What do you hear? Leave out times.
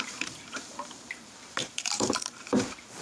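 Sharp knocks and clicks of a wooden stirring stick against the sides of a plastic reservoir tote while nutrient solution is stirred.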